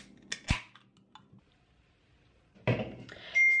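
Ring-pull of an aluminium Monster Ultra energy-drink can cracked open: sharp clicks and a short fizzing hiss of escaping gas in the first second. Near the end a steady high-pitched beep starts.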